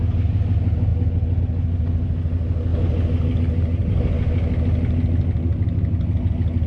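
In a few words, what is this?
car engine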